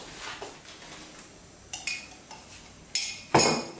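Kitchenware clinking on a counter: a few sharp clinks with a brief ring, about two seconds in and again near the end, the loudest about three and a half seconds in.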